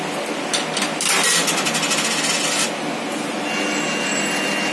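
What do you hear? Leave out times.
Coin-operated sanitary napkin vending machine at work.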